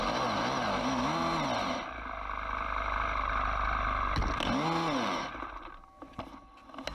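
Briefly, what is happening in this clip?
Leaf blower engine running hard with air rushing through the tube.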